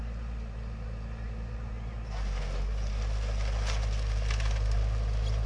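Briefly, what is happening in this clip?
Hyundai excavator's diesel engine running steadily while its bucket crushes and tears apart the house's wooden structure, with timber splintering and several sharp cracks along the way.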